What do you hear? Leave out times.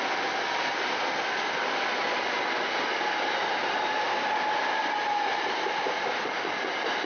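SEPTA Silverliner IV electric multiple-unit commuter train passing and pulling away, its wheels clicking rapidly over the rail joints with a faint steady whine.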